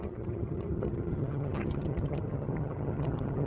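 Low rumble of wind buffeting the microphone and tyres rolling over rough, gravelly asphalt while riding a Ninebot electric scooter. A faint steady hum fades out about a second in, and a few light ticks come near the middle.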